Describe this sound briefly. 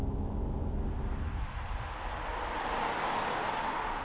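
2012 BMW 535i xDrive sedan with its turbocharged straight-six.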